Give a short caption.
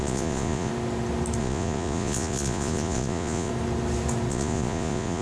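Typing on a laptop keyboard: irregular key clicks.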